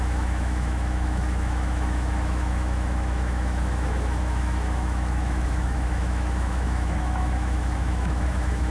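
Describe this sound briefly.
Steady low hum with a faint even hiss underneath and nothing else happening: the background noise of a desk microphone recording a computer screen tutorial.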